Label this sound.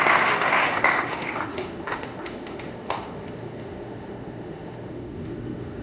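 applause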